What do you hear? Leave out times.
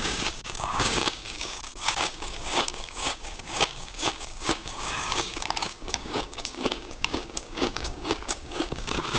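Crumbly purple ice block being bitten and chewed, with loud, dense crunching and crackling as the ice breaks apart between the teeth, bite after bite.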